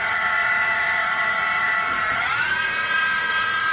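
Mini milling machine spindle driven by a 750 W servo motor, running with a steady multi-tone whine. About two and a half seconds in, the whine glides up to a higher steady pitch as the spindle speeds up to near its top speed of about 3,900 RPM.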